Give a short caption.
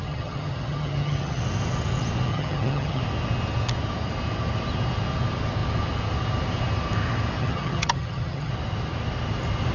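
Three CSX diesel-electric freight locomotives approaching, a steady low engine rumble slowly growing louder. A couple of sharp clicks cut through it.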